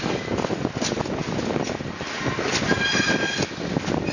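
Alco S2 diesel switcher's turbocharged six-cylinder engine working as it hauls a train, heard with the road and wind noise of a vehicle pacing alongside. A brief high ringing squeal comes in about three seconds in.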